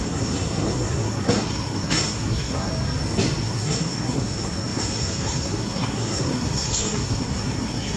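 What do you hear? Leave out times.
Outdoor ambience: a steady high-pitched insect drone over a constant low rumble, with scattered short ticks and chirps.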